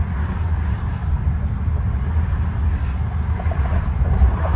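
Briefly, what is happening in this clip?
Steady low road rumble of a car cruising at highway speed, heard from inside the cabin.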